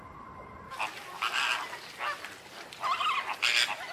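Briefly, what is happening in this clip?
Flock of waterbirds giving goose-like honking calls.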